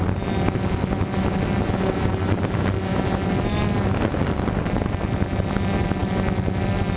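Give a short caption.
DJI Phantom 2 quadcopter's electric motors and propellers humming steadily close to the microphone. Several times the pitch wavers up and down as the motor speeds change, with wind buffeting the microphone.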